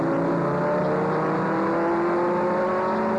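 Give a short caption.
A short-track race pickup truck's engine, heard from inside the cab.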